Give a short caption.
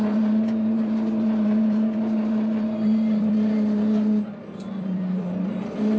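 Case 115 C tractor's diesel engine running steadily, heard from inside the cab while it pulls and drives a manure spreader.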